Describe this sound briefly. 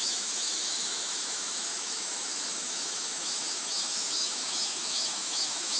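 Mountain stream rushing over boulders in a steady wash of water, with a high insect chorus pulsing above it for most of the time.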